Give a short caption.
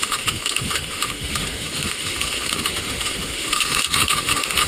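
Mountain bike rolling down a dirt singletrack.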